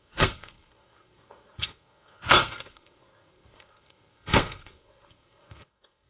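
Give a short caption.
A brain-shaped squishy splat ball thrown down onto a table again and again.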